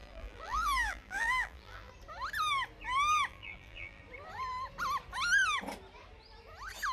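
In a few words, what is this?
monkey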